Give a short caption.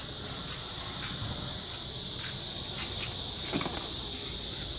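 A steady, shrill chorus of summer insects that grows a little louder as it goes on, with a few faint clicks.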